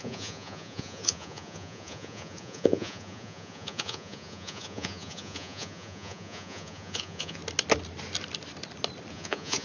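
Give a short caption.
Lego Technic plastic parts clicking and snapping as they are handled and pressed together: scattered sharp clicks, some in quick little clusters.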